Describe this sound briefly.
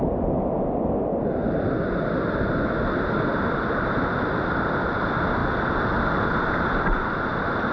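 Rushing whitewater of a river rapid heard close up from a kayak among the waves: a loud, steady rush of water with wind on the microphone.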